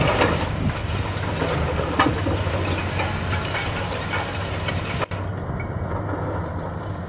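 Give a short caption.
Excavator with a hydraulic demolition shear crushing a concrete building: cracking and crunching of concrete, with debris clattering down, over the steady low drone of the excavator's diesel engine.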